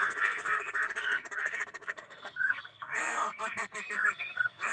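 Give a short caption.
Many ducks quacking and calling at once, short overlapping calls with no pause.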